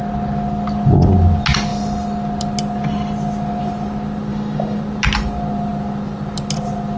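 A few scattered sharp clicks of computer keyboard keys and mouse buttons, over a steady hum.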